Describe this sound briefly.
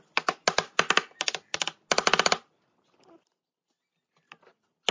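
A power tool in short bursts of rapid mechanical clatter, the clicks too close together to count, grouped in four clusters of several bursts each.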